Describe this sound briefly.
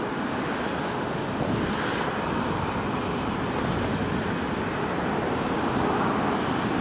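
Boeing 777-300ER's two GE90-115B turbofan engines running at low taxi power, a steady jet rumble that holds even throughout.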